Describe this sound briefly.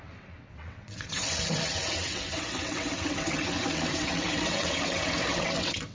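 Rice being washed in a pot under a kitchen tap.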